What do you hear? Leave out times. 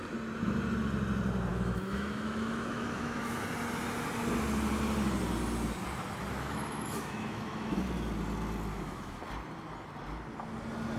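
Heavy diesel truck engines running, their pitch rising and falling as they rev and pull.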